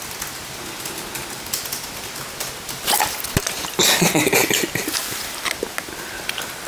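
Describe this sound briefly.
Close-up knocks and scuffs from the camera being jostled and shifted by the dog.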